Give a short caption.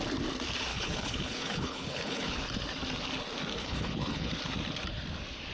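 Wind buffeting the microphone of a handlebar-mounted action camera over the rumble and rattle of a mountain bike riding on a dirt road.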